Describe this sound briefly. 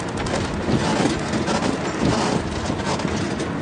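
Open safari 4x4 driving along a rough sandy track: a steady engine and wind rumble with dense, rapid rattling and knocking from the bouncing vehicle.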